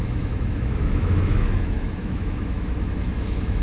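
Chevrolet 4.3-litre Vortec V6 in a 2002 Oldsmobile Bravada idling, heard from inside the cabin as a steady low hum. It grows slightly louder for about a second, starting around a second in.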